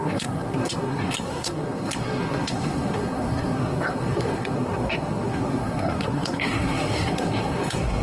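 Drinking from and handling a glass bottle close to a clip-on microphone: a dozen or so sharp, irregular clicks and gulps over a steady low rumble inside a car.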